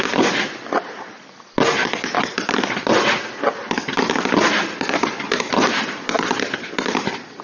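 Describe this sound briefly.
Three-cake, 180-shot 1.4G compound fireworks cake (Raccoon Pro Line Metallic Wrath) firing: a rapid, continuous barrage of shots and breaks. It comes in waves.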